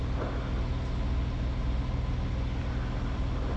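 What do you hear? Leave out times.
Van's RV-10's piston engine and propeller idling with a steady low drone, heard through the cockpit intercom.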